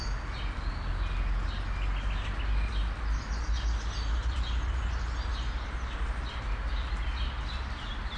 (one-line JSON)
{"title": "Alt-Treptow, Berlin, Germany - under tree crown", "date": "2013-05-26 15:13:00", "description": "under tree crown ambiance with rain drops, leaves, birds, traffic ...", "latitude": "52.49", "longitude": "13.46", "altitude": "34", "timezone": "Europe/Berlin"}